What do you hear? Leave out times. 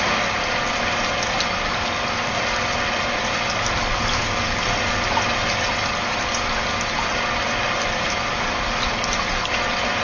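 Small DC electric motor running steadily with a whine of several steady tones, turning a belt-driven miniature water pump.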